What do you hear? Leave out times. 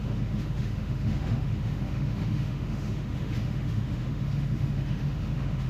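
Steady running rumble of a CFL regional express train heard from inside the carriage, wheels on rail.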